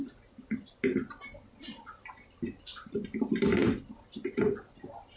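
Scattered small clicks and soft knocks of wires and fittings being handled on a table fan's metal base plate, the loudest about three and a half seconds in.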